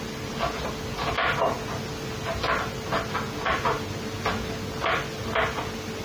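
Kitchen knife chopping green pepper into small pieces on a plastic cutting board: irregular light taps of the blade on the board, the loudest about one and a half seconds in.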